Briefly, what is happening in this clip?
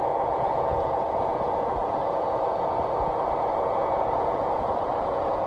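Model Union Pacific DDA40X diesel locomotive running past with its train: a steady humming run with a light clatter from the track.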